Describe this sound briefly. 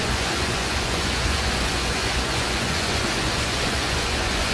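Steady rain falling on the leaves of a shrub: an even, unbroken hiss.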